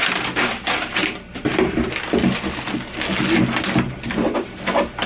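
Tissue paper and a plastic bag rustling and crinkling in irregular bursts as a cardboard shoe box is unpacked and handled.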